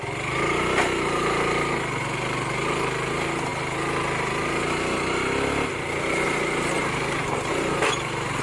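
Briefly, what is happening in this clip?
Motorcycle engine running, its pitch rising and falling.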